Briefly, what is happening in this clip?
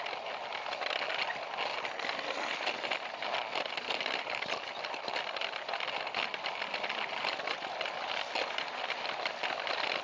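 Plarail Thomas toy train running along plastic track: a steady whirr from its small electric motor and gears, with irregular clicks and rattles as the wheels cross the track joints, picked up by a camera riding on the train.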